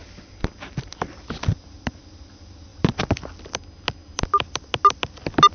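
Irregular sharp clicks and knocks from handling a long-nozzle utility lighter among a gas boiler's metal burner tubes. They come thicker in the second half, and a few near the end ring briefly like light taps on metal.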